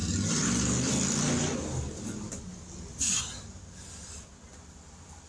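Wind buffeting the microphone, a loud, uneven low rumble that eases after about two seconds. A short hiss comes about three seconds in.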